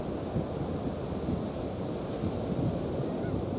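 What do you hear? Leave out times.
Ocean surf breaking on a sandy beach: a steady rushing wash that swells and eases as waves come in.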